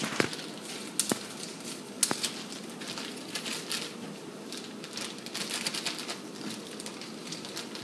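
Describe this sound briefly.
Plastic zip-top bag crinkling irregularly as it is rubbed and kneaded by hand from the outside, mixing the cornstarch slurry inside.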